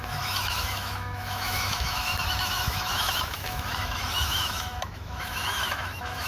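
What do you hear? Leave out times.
Small RC crawler's 180 motor and gearbox whining as the truck creeps through grass, the pitch rising and falling a few times with the throttle, over steady rustling noise.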